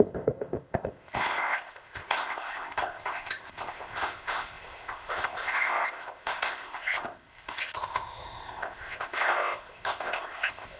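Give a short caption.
A manual rail tile cutter scoring ceramic tile strips.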